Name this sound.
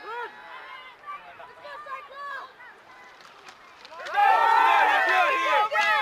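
crowd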